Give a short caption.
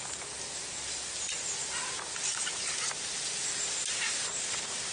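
A few faint clicks of a spoon on a steel tin of ghee.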